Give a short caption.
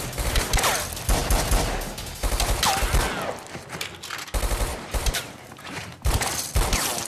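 Gunfire in a film action scene: rapid volleys of gunshots in several bursts, with short lulls between them.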